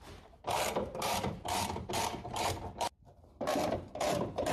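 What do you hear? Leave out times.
Socket ratchet wrench clicking in rapid repeated bursts as stiff bolts are undone on a rusty car body.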